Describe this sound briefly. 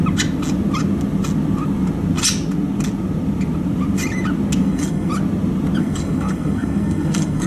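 Budgerigars chattering: scattered short chirps and squawks.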